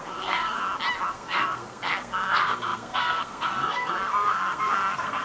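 Geese honking: a run of short, repeated honks, about two a second.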